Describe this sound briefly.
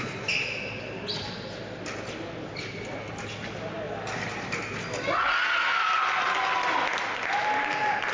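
Fencing foils clashing in short metallic clicks and pings, with footwork stamping on the piste, echoing in a large hall.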